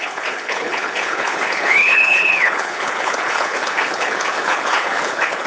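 A small audience applauding steadily, with many hand claps. About one and a half seconds in, a single high tone rises, holds for under a second and falls away over the clapping.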